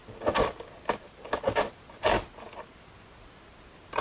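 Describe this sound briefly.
Cardboard jigsaw puzzle pieces being gathered up and dropped into a small metal tin: irregular sharp clicks and taps, a dozen or so spaced out, with quiet rustling of pieces between.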